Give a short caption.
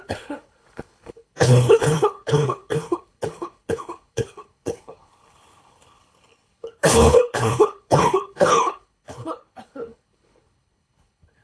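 A girl's harsh barking cough in rapid fits: a short burst of about four coughs.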